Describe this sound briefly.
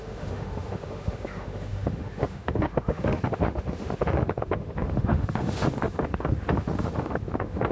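A small boat under way at sea: wind buffeting the microphone and water splashing along the hull, over the boat's steady low engine drone.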